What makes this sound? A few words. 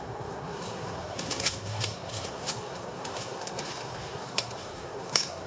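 carabiners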